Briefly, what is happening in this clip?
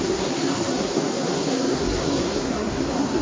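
Spray booth extraction fan running steadily, with stretches of hiss from an air spray gun spraying gold paint.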